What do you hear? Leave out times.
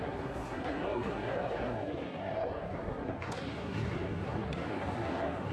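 Ice hockey play in an indoor rink: repeated sharp knocks and thuds of puck, sticks and players against the boards and ice, over indistinct shouting and talk from players and spectators.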